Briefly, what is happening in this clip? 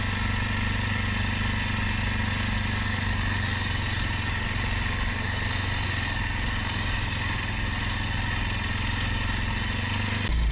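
Arctic Cat 550 TRV ATV's single-cylinder engine running steadily at trail speed, heard from the riding machine with wind rumble on the microphone.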